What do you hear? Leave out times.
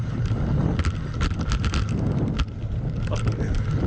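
Voodoo Bizango hardtail mountain bike riding down a loose gravel trail: a steady rumble of tyres over dirt and stones, with many sharp clicks and rattles from the bike and wind buffeting the microphone.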